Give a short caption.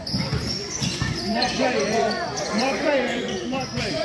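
A basketball bouncing on a hardwood gym floor during play, with the hall's echo.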